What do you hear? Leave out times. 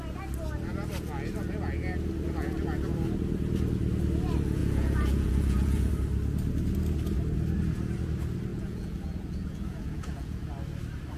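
A motor vehicle passing on the road beside the promenade.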